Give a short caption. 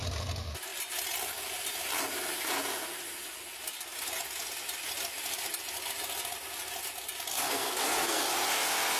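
V8 car engine driving a giant chainsaw, running at lower speed.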